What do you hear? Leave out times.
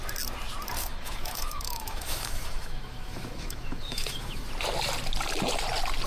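Spinning reel being cranked with a fine ticking as a hooked bass is reeled in.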